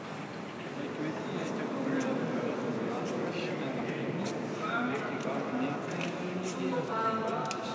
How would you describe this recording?
Very heavy construction works in the Oostende station, cold and foggy weather. On the platform 5 a train is leaving the station to Eupen.